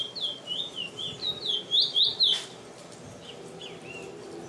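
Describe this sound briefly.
Caged Trinidad bullfinch (chestnut-bellied seed-finch) singing.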